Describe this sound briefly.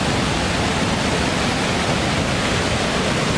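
Waterfall, a steady rush of falling water.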